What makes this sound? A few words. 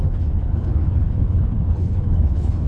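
train interior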